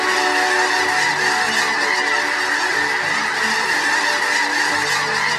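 A huge flock of snow geese taking off together, a dense, unbroken din of overlapping honking calls.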